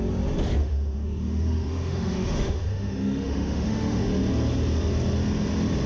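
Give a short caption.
Turbocharged two-valve V8 of a Ford Mustang Bullitt at full throttle on a quarter-mile drag pass, loud and deep as heard inside the cabin.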